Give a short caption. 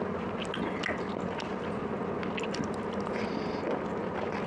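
Close-miked eating sounds.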